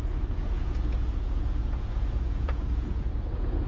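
Steady low rumble of a motorboat's engine running slowly, with wind buffeting the microphone.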